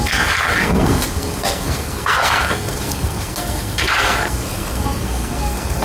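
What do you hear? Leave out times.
A knife blade scraping and clinking against a steel pot as a soft, set white mixture inside is cut into squares.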